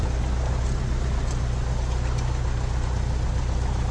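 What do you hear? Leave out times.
Cessna 172's piston engine and propeller running steadily at taxi power, heard from inside the cabin as a loud, even low drone.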